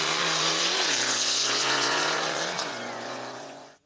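Mitsubishi Lancer Evolution rally car's turbocharged four-cylinder engine running hard at high revs as the car passes on a gravel stage. The pitch jumps and drops about a second in, as at a gear change, with a brief sharp click near three seconds, before the sound fades out just before the end.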